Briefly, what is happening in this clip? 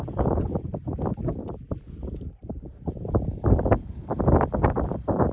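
Wind buffeting the microphone outdoors.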